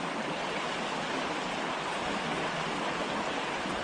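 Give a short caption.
Steady rush of flowing creek water, an even hiss without breaks.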